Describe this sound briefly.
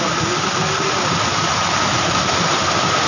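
Water pouring steadily from a wall fountain's sheet cascades into its shallow pool, an even, constant rushing noise.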